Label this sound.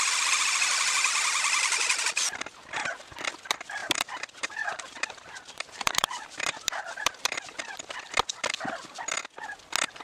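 electric drill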